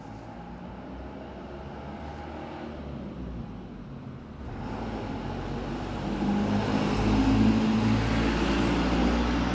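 Low rumble of a motor vehicle's engine, growing louder from about halfway through.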